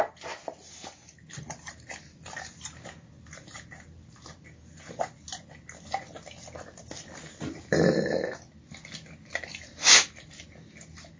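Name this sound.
dog eating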